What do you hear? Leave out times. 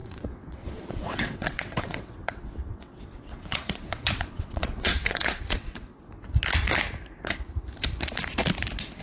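Peel-off seals being torn back from the plastic halves of a Kinder Joy egg, with crinkling wrapper and clicking plastic as the toy and its paper leaflet are handled.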